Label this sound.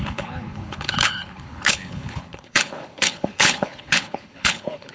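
rifle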